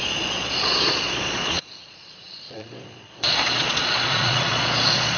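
Night insects chirping in steady high-pitched trills, broken by a gap of near silence lasting about a second and a half, about two seconds in. A faint low hum joins near the end.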